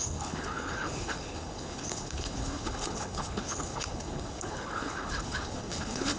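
Backyard hens clucking softly while they feed, with scattered sharp clicks; the loudest click comes about four seconds in.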